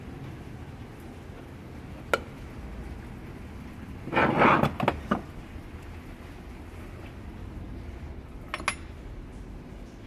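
Small metal engine parts knocking and clinking on a workbench while being handled: a single sharp click a couple of seconds in, a louder clatter of several knocks around the middle, and two quick clicks near the end.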